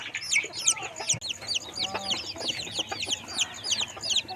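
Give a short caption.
Several chicken chicks peeping.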